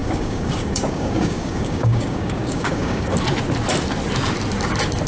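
A dry-erase marker writing a word on a whiteboard: a string of short, sharp taps and scratches, irregularly spaced about every half second to a second, over faint room tone.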